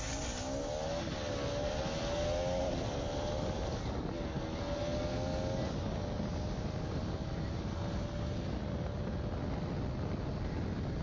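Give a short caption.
Single-cylinder sport motorcycles, a Bajaj Pulsar RS 200 and a KTM Duke 250, accelerating flat out through the gears in a drag race. The engine pitch rises and drops back at each upshift, under heavy wind rush on the onboard microphone.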